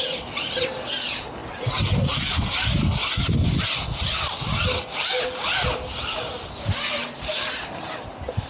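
A carbon match-fishing pole being pushed out hand over hand, its sections sliding and rubbing in repeated short strokes. A few dull thumps come near the middle.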